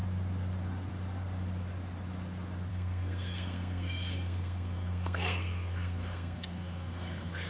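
A steady low mechanical hum, with a few faint short chirps and light clicks over it around the middle.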